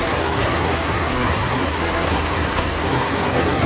Huxi Township, Penghu County - waves and Tide
At the beach, sound of the Waves
Zoom H2n MS+XY
Huxi Township, Penghu County, Taiwan, 21 October 2014